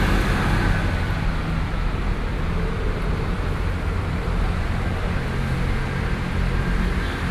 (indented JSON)
{
  "title": "JinBei Park, Taipei City - in the Park",
  "date": "2014-02-15 13:52:00",
  "description": "Sitting in the park, Cloudy day, Pigeons Sound, Traffic Sound, Binaural recordings, Zoom H4n+ Soundman OKM II",
  "latitude": "25.06",
  "longitude": "121.54",
  "timezone": "Asia/Taipei"
}